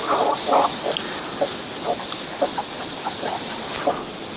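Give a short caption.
A roost of cattle egrets.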